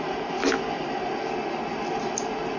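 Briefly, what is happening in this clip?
Sparse clicks and light taps from hands working on a pump motor held in a bench vise.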